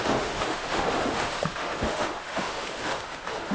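Swimmer's freestyle strokes and kicks splashing and churning pool water: a continuous rush of water broken by repeated splashes from the arms and feet.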